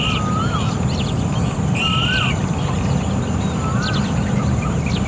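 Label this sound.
crake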